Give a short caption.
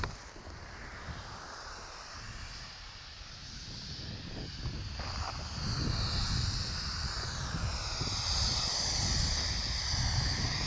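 Snowmaking gun blowing.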